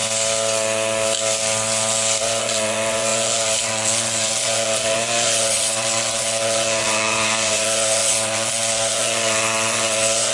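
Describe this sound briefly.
Backpack brush cutter's small petrol engine running hard while cutting dry grass.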